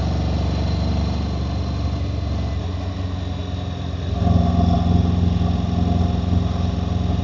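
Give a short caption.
Honda NC750X motorcycle's parallel-twin engine running on the move, with wind and road noise.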